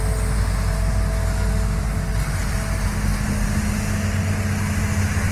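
Hitachi hydraulic excavator's diesel engine running steadily under load as the machine digs and lifts a full bucket of soil, with a low drone and a faint whine that gives way to a lower steady tone about halfway through.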